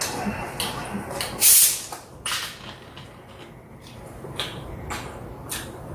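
Plastic soda bottle of cola being uncapped: a sharp hiss of escaping carbonation about one and a half seconds in, a shorter second hiss, then a few light clicks.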